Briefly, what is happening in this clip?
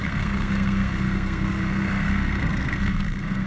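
BMW R1200GS motorcycle's boxer-twin engine running steadily while riding, mixed with a continuous rush of wind and road noise.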